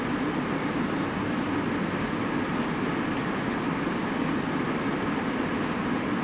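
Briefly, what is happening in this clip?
A steady low rumbling noise, even in level throughout.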